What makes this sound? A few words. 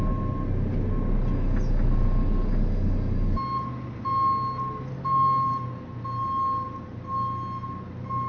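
telehandler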